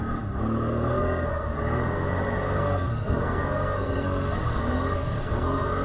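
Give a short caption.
CF Terralander 800 quad's engine running under way on a dirt track, heard from the rider's seat, its pitch rising and falling again and again as the throttle is opened and eased.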